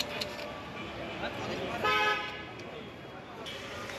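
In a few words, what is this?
car horn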